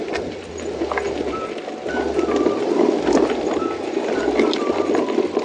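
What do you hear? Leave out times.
Hardtail mountain e-bike being ridden: steady tyre and ride noise with scattered rattles and knocks, and wind buffeting the microphone.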